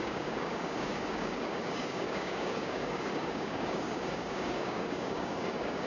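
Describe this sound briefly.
A New York City subway train pulling into an underground station and rolling along the platform. Its wheels rumble and clack steadily over the rail joints, with some wheel squeal.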